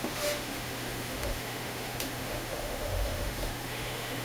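Dell Optiplex 390 desktop running through its power-on self-test with the side panel off: a steady hum of its cooling fans, with a few faint clicks.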